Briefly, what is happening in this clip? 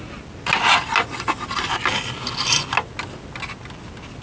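Small hobby tools and materials being handled on a workbench.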